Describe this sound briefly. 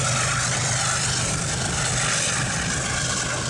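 Motorcycle engine running at a steady speed, with wind noise over the microphone.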